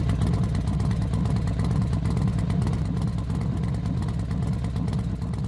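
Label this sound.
motorcycle engine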